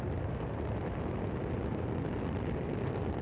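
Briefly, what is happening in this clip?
Steady, deep rumble of the Orbital Sciences Antares rocket failing just after liftoff: its engine has failed and the rocket is falling back and burning over the launch pad.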